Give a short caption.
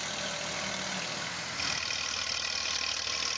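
Massey Ferguson 240 tractor's three-cylinder diesel engine running steadily under load as it pulls a heavily loaded straw trolley through mud.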